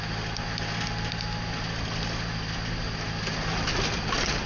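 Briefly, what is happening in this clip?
A motor vehicle's engine running at a steady low hum, with frequent clicks and rattles over it.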